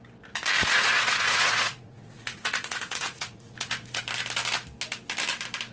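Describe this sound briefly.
Bubble wrap popping as a tube is rolled over the sheet by hand: irregular sharp pops.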